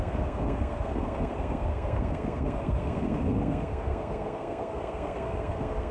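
Low rumbling background noise picked up by a phone's microphone, with a faint steady hum above it and no clear events.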